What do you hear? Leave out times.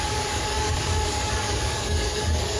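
Open-air sightseer tram running at low speed: a steady low rumble with irregular low thumps and a faint steady whine.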